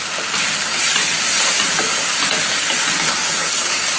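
Bean seeds and onion masala sizzling in oil in a pan while a wooden spatula stirs them, with frequent light scrapes and taps of the spatula against the pan.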